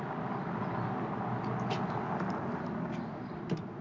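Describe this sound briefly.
Steady street traffic noise.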